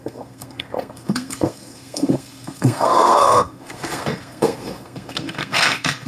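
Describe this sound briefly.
Close-up mouth and throat sounds of a man drinking and chewing after nearly choking on fried onions.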